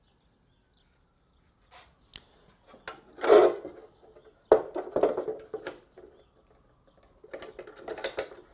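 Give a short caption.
Stiff coat-hanger wire being worked into the sheet-metal license-plate birdhouse: irregular scraping and clicking of wire on metal.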